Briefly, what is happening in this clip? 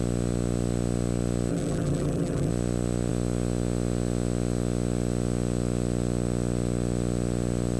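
Steady electrical buzzing hum, unchanging throughout, with a faint thin high whine above it.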